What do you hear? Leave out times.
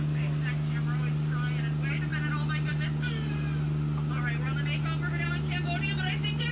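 Jungle Cruise tour boat's motor running with a loud, steady low hum, with busy, quick higher chirping sounds over it.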